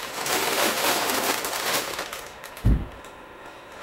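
Plastic packaging crinkling and rustling as a bagged poncho is pulled out and handled, dying away about halfway through, with a single soft low thump shortly after.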